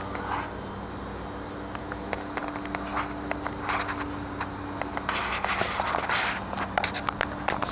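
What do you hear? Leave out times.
Handling noise of a 360 camera held in the hand: fingers scraping and rubbing against the camera body close to its microphone.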